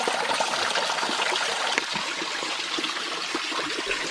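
Spring water trickling out of mossy rock and splashing steadily into a plastic water bottle being filled.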